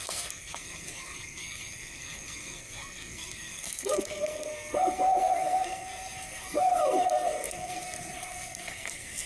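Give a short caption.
A steady chorus of night insects trilling at two high pitches, with faint scattered crackles from the charcoal fire under the grilling fish. A few short voices come and go.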